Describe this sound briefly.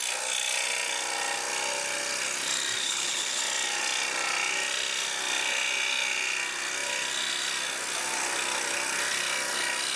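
Pégas scroll saw running, its blade cutting through a thick block of wood with a steady buzzing rasp.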